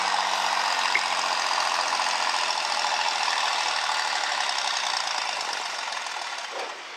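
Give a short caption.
An Oliver farm tractor's engine running hard under load while pulling a sled down a dirt track. Its pitch slowly sags as the pull goes on.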